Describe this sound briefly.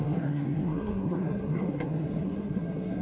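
Diesel garden tractor engine idling steadily at low speed, with voices talking over it.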